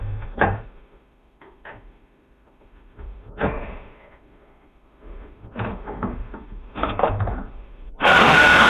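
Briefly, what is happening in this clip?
Scattered metal clinks and knocks of hand tools working a seized manifold stud.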